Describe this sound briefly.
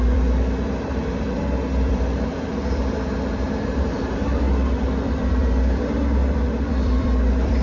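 Bobcat compact excavator's diesel engine running steadily at working revs, about 1,800–1,900 rpm, while the arm digs and dumps soil, heard from inside the operator's cab. A deep steady drone with a hum above it that wavers slightly in pitch.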